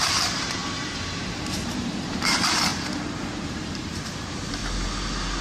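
Battery-powered rebar tying tool firing three times, each a short mechanical burst of under half a second as it feeds tie wire around a rebar crossing and twists it tight. The bursts come about two and a half to three seconds apart, over a steady background hum.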